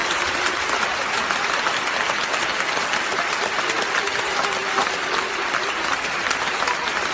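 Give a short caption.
Large audience applauding steadily, many hands clapping at once in a dense, unbroken patter.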